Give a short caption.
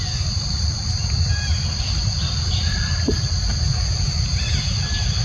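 Forest insects droning steadily on two high tones.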